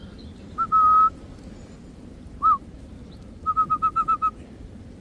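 A person whistling clear notes, all at about the same pitch: a short note and then a longer held one about a second in, a brief rising-and-falling note, then a quick run of about eight short notes near four seconds.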